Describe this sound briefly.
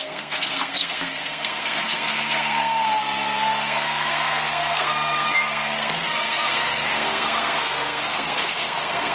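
Bobcat S70 skid-steer loader's diesel engine running steadily.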